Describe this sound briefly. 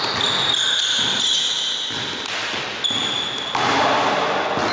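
Basketball bouncing on a hardwood gym floor during play, a string of sharp thumps, with short high-pitched sneaker squeaks on the court.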